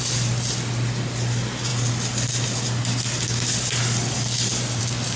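Hands tugging and smoothing a tight-fitting human-hair wig into place on the head: soft scratchy rustles of hair and lace with a couple of light clicks, over a steady low hum.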